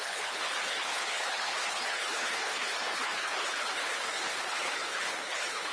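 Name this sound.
audience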